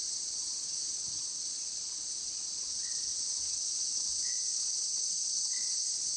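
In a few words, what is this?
forest wildlife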